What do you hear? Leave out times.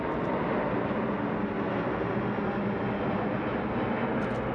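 Airbus A380's four Rolls-Royce Trent 900 jet engines at climb power as the airliner passes low overhead on departure: a loud, steady jet roar.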